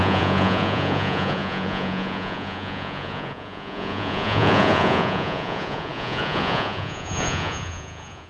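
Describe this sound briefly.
Loud rushing noise over a steady low engine hum.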